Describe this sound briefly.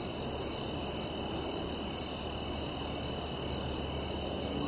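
Insect chorus: several steady high-pitched trills with one regularly pulsing call among them, over a low hum, slowly growing louder.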